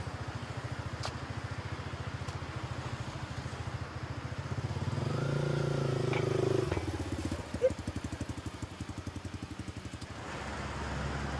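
Motorcycle engine idling with a steady, rapid pulsing beat, growing somewhat louder about halfway through.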